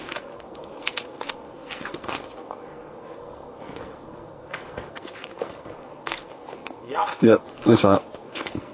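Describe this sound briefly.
Footsteps in wet snow: scattered, irregular soft crunches over a faint steady background.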